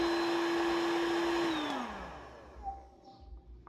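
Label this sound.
electric motor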